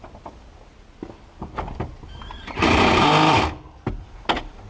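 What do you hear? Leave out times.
Tools clicking and knocking against the truck's dashboard parts, with short bursts of a power drill.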